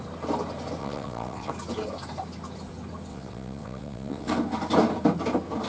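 Water splashing and sloshing as two African elephants wrestle in a river, in irregular bursts with a louder flurry of splashes about four and a half seconds in.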